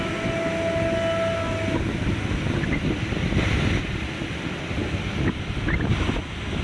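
Passenger coaches of an intercity train rolling past: a steady rumble of steel wheels on the rails. A thin steady whine runs for about the first two seconds, and a couple of brief high squeaks come near the end.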